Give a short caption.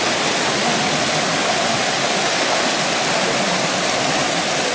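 Steady rush of flowing river water.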